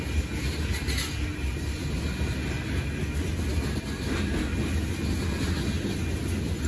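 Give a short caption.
Freight cars of a gypsum train rolling through a grade crossing: a steady low rumble of wheels on rail, with a few sharper clacks from the wheels crossing joints.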